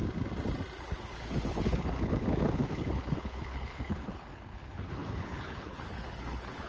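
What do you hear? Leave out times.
Steady road and engine noise from riding along a street, with a heavy low rumble.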